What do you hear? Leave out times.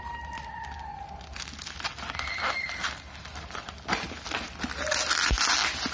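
Plastic parcel wrapping, packing tape and bubble wrap crinkling and tearing as a package is pulled open by hand, in irregular handfuls with many small crackles.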